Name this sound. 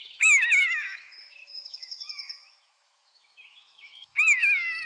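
songbird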